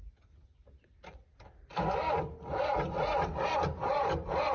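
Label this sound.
tractor engine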